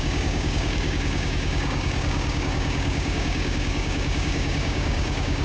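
Kubota L175 compact tractor's diesel engine idling steadily with an even, pulsing beat.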